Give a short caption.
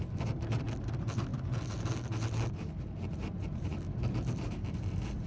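Cabin noise of a Boeing 737-800 taxiing: a steady low hum from its CFM56 turbofan engines at low taxi power, with the rumble of the airframe rolling on the taxiway.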